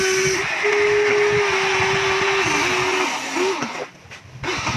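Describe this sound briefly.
Remote-control model excavator's electric motors and gearboxes whining as the boom, arm and bucket move. A steady whine that dips and bends in pitch as the motors change load.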